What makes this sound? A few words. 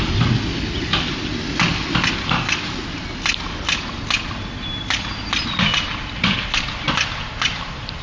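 hammering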